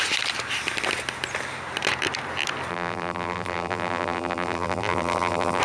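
A passing motor vehicle's steady noise and low hum growing louder over the second half, after a run of small clicks and a sharp knock about one and a half seconds in.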